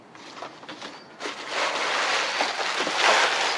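Clear plastic packaging bag crinkling and rustling as a wrapped vest is pulled out of a cardboard box and handled, starting about a second in and getting louder.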